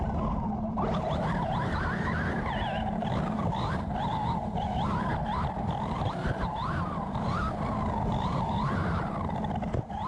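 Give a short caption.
1:8 scale electric R/C buggy heard from on board, its Hobbywing 3600kv brushless motor and gearing whining up and down in pitch with the throttle over a steady drivetrain hum and rattle.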